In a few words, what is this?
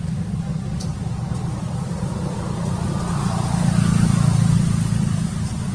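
traffic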